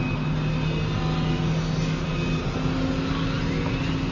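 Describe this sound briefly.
Volvo 235EL excavator running steadily under work, its engine and hydraulics giving a drone with tones that step up and down in pitch as the boom and tiltrotator are moved.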